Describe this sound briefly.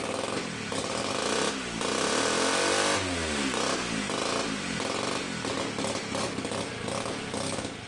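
A freshly rebuilt Sachs KC27 294cc single-rotor Wankel engine from a Hercules W2000 motorcycle, running on its own with a fast, uneven pulse.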